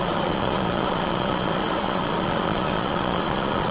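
Steady background hum and hiss with a low constant tone, unchanging throughout; no distinct event.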